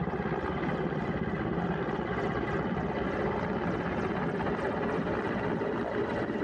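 Mi-17 transport helicopter coming in low to land, its main rotor giving a steady rapid chop over the whine of its turboshaft engines.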